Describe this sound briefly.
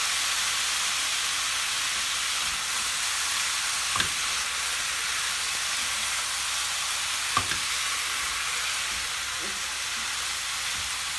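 Chicken and vegetables sizzling steadily in a hot frying pan as they are stir-fried, with the spatula knocking sharply against the pan a few times.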